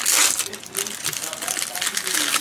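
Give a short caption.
Trading card pack wrappers crinkling and crackling as packs are handled and opened.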